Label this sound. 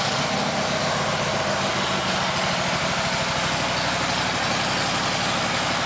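motorcycle engine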